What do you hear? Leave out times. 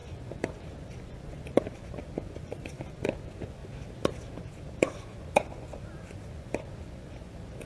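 Pickleball rally.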